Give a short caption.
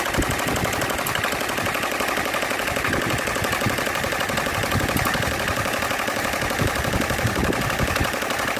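Jinming M4A1 electric gel blaster firing on full auto in one unbroken burst, a continuous fast rattle at a steady rate as it empties a full magazine.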